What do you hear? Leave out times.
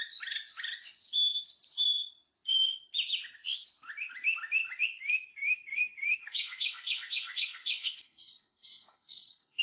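Black-crested bulbul (kutilang emas) singing.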